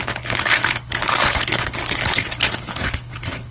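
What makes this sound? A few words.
plastic packaging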